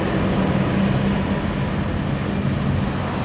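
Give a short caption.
A coach's diesel engine running steadily as it passes close by, mixed with the engines of other passing traffic. No horn sounds.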